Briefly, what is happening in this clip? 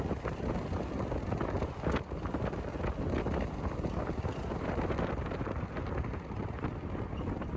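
Wind buffeting a phone microphone held out of the window of a moving van, a steady loud rumble and hiss mixed with road noise.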